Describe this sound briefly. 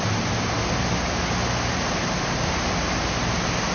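Steady rushing of a swollen, flooding river running over its banks.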